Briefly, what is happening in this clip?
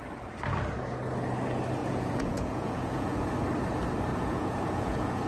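Ford F-150's 5.0-litre V8 idling steadily.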